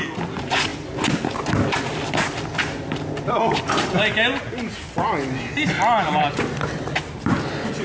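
Basketball bouncing on a concrete driveway: a few sharp, irregular bounces in the first three seconds and another near the end, with players' voices in between.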